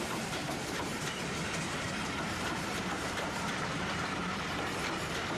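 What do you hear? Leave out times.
Two GWR steam locomotives, 'Saint' No. 2999 and Modified Hall No. 7903, double-heading a train past at speed.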